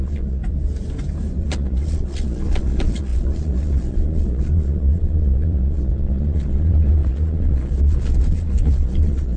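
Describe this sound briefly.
Subaru XV hybrid driving slowly up a gravel track, heard from inside the cabin: a steady low rumble of engine and tyres on gravel, with scattered clicks and knocks from stones.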